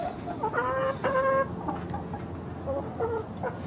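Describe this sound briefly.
Backyard chickens clucking, a run of short calls from several birds.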